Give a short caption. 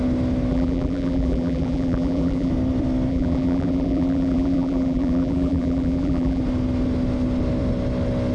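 KTM Duke 200's single-cylinder engine running steadily at cruising speed, over a low rush of wind and road noise.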